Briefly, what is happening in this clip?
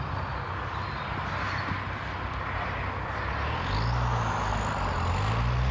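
A road vehicle driving past, its tyre noise and engine swelling as it comes closer.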